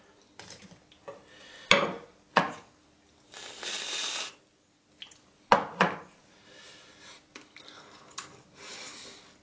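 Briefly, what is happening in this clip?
Metal knife and fork clinking and scraping against a wooden cutting board while cutting through a waffle, with a few sharp clicks.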